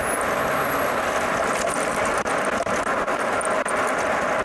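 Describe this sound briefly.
Steady rush of wind and road noise at a handlebar-mounted camera on a Citycoco Skyboard BR30 electric scooter accelerating on a straight to about 50 km/h, with a faint steady whine underneath.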